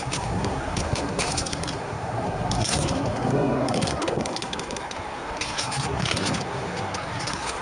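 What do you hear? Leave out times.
Pinwheel being batted by a cat: irregular light clicks and crackles, with a few louder snaps.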